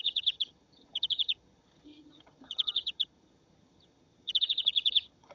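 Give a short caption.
European greenfinch (Carduelis chloris) singing.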